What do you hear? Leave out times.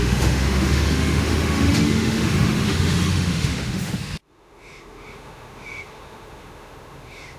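Side-loading recycling truck's diesel engine running at the kerb.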